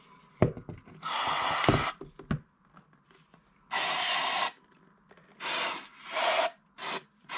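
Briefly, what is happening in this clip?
Aerosol brake cleaner sprayed into a brake master cylinder body in a run of hissing bursts.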